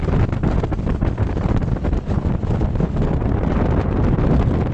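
Wind rushing over the microphone on a moving RIB boat, over the steady noise of its outboard motor and the hull on the water.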